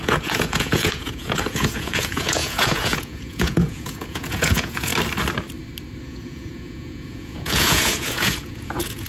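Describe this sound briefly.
Kraft paper mailer being torn open and the plastic sleeves of nail sticker sheets and tissue paper handled.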